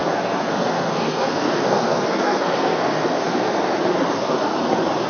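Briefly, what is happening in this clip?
Fast mountain stream rushing and splashing over boulders, a steady wash of water noise.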